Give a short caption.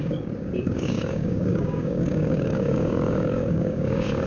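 Motor scooter's engine running steadily while riding along a street, with road noise.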